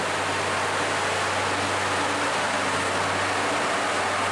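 Ship's engine-room diesel machinery running: a loud, steady wash of mechanical noise with a constant low hum underneath.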